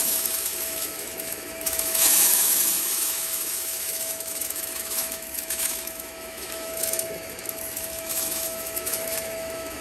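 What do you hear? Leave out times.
Shark upright vacuum cleaner running on carpet with a steady whine, while small bits of debris crackle and rattle up through it in repeated bursts as it is pushed through the scattered pile.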